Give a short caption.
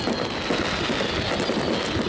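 Aerial firework shells bursting in rapid succession: a dense, continuous rumble of booms and crackle.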